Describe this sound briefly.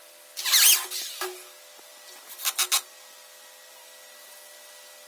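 Wooden boards being handled and shifted against the workbench.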